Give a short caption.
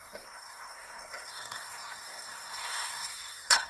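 Water simmering in a wide metal pan over a wood fire as chopped taro leaves are dropped in, a soft steady bubbling hiss.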